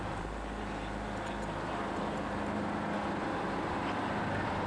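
A fishing boat's engine droning steadily, heard inside the passenger cabin as a low, even hum.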